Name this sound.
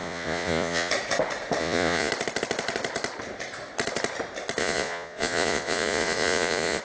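paintball marker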